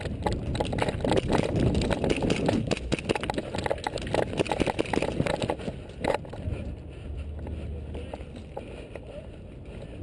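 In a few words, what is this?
footsteps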